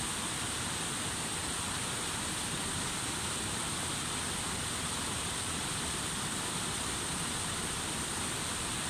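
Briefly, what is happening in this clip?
A small stream spilling over a low rock step and around stones, with a steady, unchanging rush of splashing water.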